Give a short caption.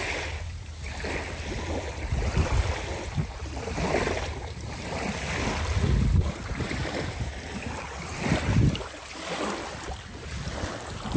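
Wind buffeting the microphone: a steady rushing hiss with strong low gusts.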